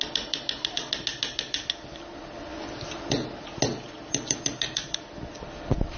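Metal spoon clinking against a glass as it stirs coffee and ricotta cream: a quick run of about seven clinks a second, then a few louder single taps and another short run. A dull thump near the end.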